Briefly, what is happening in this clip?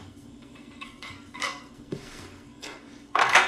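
Ceramic plates clattering as two are taken from a kitchen cupboard and set down on a stone countertop: several separate clinks.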